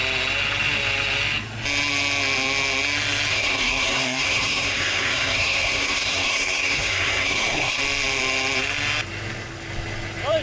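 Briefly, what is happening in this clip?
Ford Mustang engine idling while the power steering pump whines with a wavering, pitched tone.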